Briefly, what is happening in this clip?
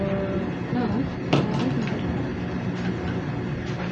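Small plastic LOZ building-block pieces being handled and fitted together.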